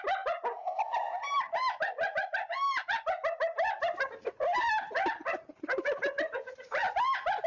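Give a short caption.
Spotted hyena giggling.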